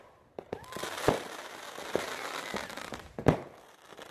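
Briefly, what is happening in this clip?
Fireworks going off.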